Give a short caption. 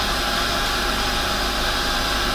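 A loud, steady hum and hiss that never changes.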